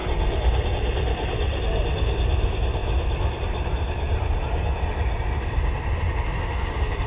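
LGB G-scale model trains running along the track, a steady whirring of small electric motors and wheels, over a steady low rumble.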